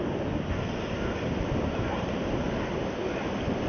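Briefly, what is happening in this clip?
Surf washing on a sandy beach, mixed with steady wind buffeting the microphone.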